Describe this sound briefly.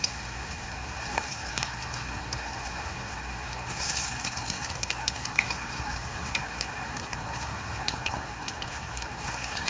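Batter-coated cauliflower pieces deep-frying in hot oil.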